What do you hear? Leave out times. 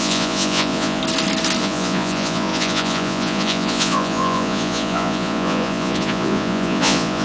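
Steady electrical hum of a Bogdan trolleybus's onboard equipment, heard from inside the cabin.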